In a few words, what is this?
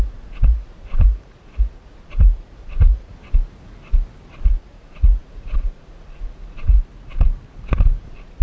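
camera mount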